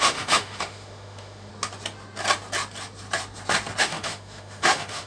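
Orange peel rubbed back and forth over a flat metal hand grater to take off the zest: quick rasping strokes, about four a second, with a short pause a little after half a second in.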